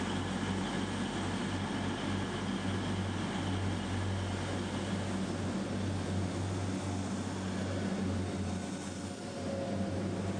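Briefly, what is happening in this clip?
Class 175 diesel multiple unit running past along the platform.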